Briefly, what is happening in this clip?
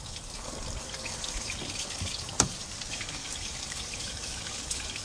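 Water being flushed through a clogged heater core, pouring and splashing out of the disconnected heater hose onto the engine.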